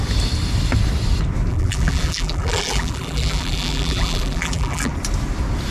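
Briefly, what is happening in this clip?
Metal spoon scraping and clicking against a plastic food container during a meal: a few short scrapes and clicks over a steady low rumble.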